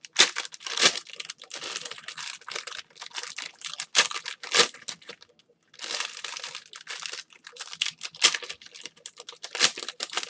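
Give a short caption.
Foil trading-card pack wrappers being torn open and crinkled by hand, in repeated bursts of crackling with short pauses between them.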